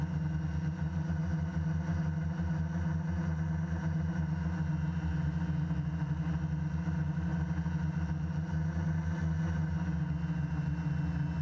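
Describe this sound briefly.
QAV500 quadcopter's electric motors and propellers running steadily in flight, heard up close from the camera on its frame: a loud hum of several tones whose pitch drifts slightly as the throttle changes.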